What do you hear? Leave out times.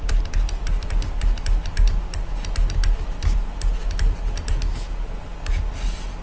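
Light, irregular clicks and taps of a stylus on a tablet or pen-display screen while handwriting is written, over a low steady hum.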